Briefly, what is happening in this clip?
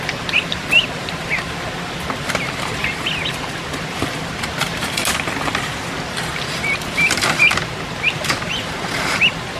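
Hard knocks of bamboo being handled and tapped into place.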